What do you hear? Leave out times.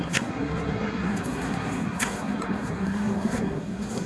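Indoor ambience: a steady low hum with a few sharp small clicks.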